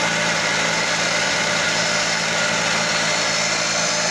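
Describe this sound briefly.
A wood lathe running steadily while a hand-held chisel cuts into a spinning wooden spindle, making a continuous mechanical hum and scrape.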